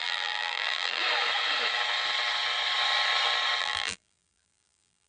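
Zenith Trans-Oceanic H500 tube shortwave radio's speaker hissing with static, faint steady tones running through it, as the dial is tuned off a station. About four seconds in, a sharp click and the sound cuts off.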